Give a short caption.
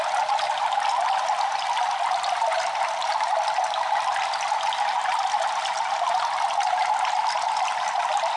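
A small stream of water pouring from a spout into a pool, a steady splashing trickle with no deep rumble.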